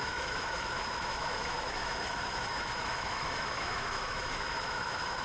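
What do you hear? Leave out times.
Steady underwater background noise picked up through the camera's housing: an even hiss with a faint steady hum and a thin high whine, unchanging throughout.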